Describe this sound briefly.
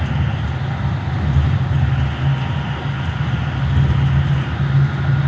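Keikyu 1000-series electric train running on elevated track, heard from inside behind the driver's cab.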